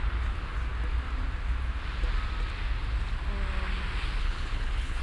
traffic sound in the winter on a wet street near a traffic light
soundmap d - social ambiences and topographic field recordings
Frankfurt, Germany, 18 June 2010, ~19:00